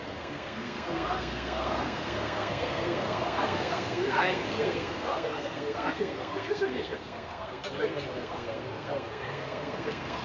Soldiner Straße 14, Berlin - A Sunday afternoon at the cornershop.
[I used the Hi-MD-recorder Sony MZ-NH900 with external microphone Beyerdynamic MCE 82]
Soldiner Straße 14, Berlin - Ein Sonntagnachmittag vor dem Späti.
[Aufgenommen mit Hi-MD-recorder Sony MZ-NH900 und externem Mikrophon Beyerdynamic MCE 82]